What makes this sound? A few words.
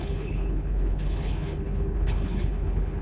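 shovel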